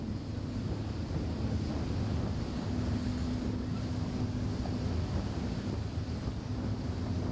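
Powerboat engines running with a steady low drone and hum, mixed with wind buffeting the microphone and the wash of churned water.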